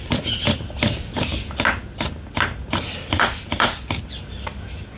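Kitchen knife slicing whole carrots on a wooden cutting board: a run of short knocks as the blade hits the board, about two or three a second, thinning out after about four seconds.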